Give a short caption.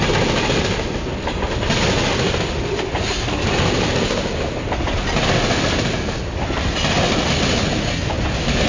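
Freight train of tank cars, covered hoppers and boxcars rolling past, loud and steady. The wheels click in a regular rhythm over the rail joints.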